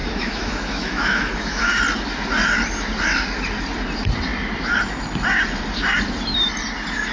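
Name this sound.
birds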